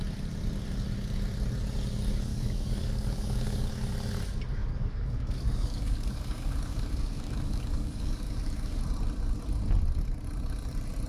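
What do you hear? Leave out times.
A motor vehicle running at steady speed.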